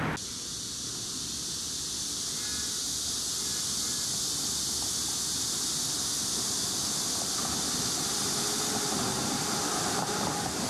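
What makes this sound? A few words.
hiss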